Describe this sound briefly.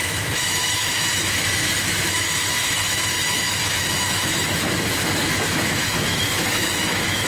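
Diesel-hauled freight train passing on a curve.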